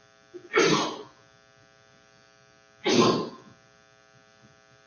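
A man coughs twice, about two seconds apart, over a steady electrical hum.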